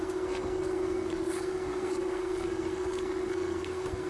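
A steady hum with faint, scattered clicks and small clinks of people eating with their hands and spoons at plates.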